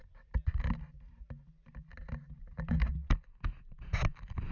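Handling and wind noise on a moving GoPro action camera: a low rumble of wind buffeting with a rapid, irregular string of knocks, thumps and rubbing.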